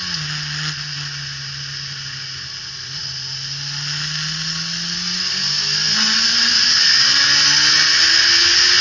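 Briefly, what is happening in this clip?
2005 Suzuki GSX-R1000's inline-four engine on a fast track lap, heard from an onboard camera with heavy wind rush.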